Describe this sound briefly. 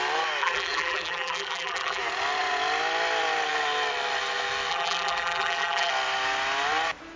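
A chainsaw cuts through logs.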